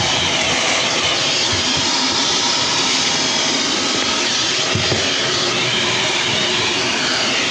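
Vacuum cleaner running steadily over a rug, its motor whine wavering slightly in pitch.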